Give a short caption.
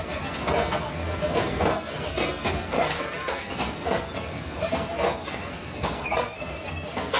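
Thread-rolling machine running on steel bar, with its two grooved dies turning.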